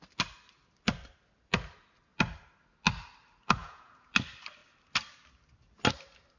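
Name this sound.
chopping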